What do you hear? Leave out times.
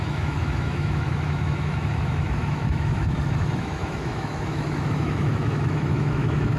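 2004.5 LLY Duramax 6.6-litre V8 turbodiesel in a Chevrolet Silverado 2500HD idling steadily just after a cold start.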